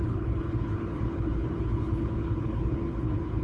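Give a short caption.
Steady hum and rumble in the cab of a Re 485 electric locomotive standing still with its equipment switched on, with two steady tones held over the low noise.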